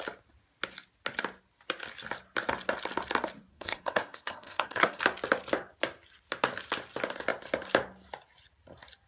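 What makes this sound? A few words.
spoon stirring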